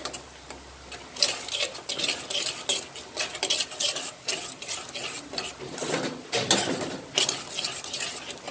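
A steel spoon stirring a wet masala in a stainless steel kadai, scraping and clinking against the pan in irregular strokes.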